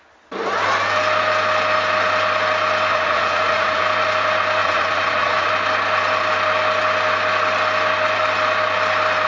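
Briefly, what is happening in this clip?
A few light knocks as tooling is handled.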